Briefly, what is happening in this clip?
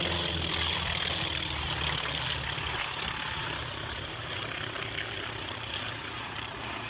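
Propeller engines of two single-engine aerobatic planes flying in formation, a steady drone with a low hum.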